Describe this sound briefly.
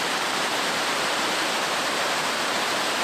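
Steady rush of water falling at a waterfall.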